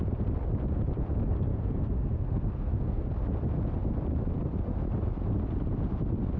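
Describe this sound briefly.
Wind blowing steadily across the microphone aboard a vessel at sea: a dense, unbroken low rumble with a hiss above it and no distinct events.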